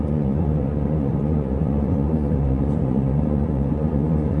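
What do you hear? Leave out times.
Airbus A320-232's IAE V2500 turbofan engines running at takeoff thrust, heard from inside the cabin behind the wing.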